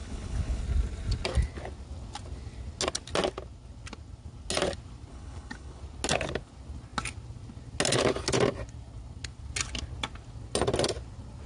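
Metal tongs clicking and clinking against abalone shells and a board: about a dozen short, separate, sharp clinks, with a tight cluster about seven and a half seconds in.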